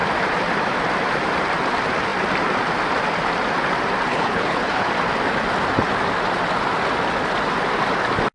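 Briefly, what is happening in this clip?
A small icicle-fringed stream running over rocks, a steady splashing flow of water.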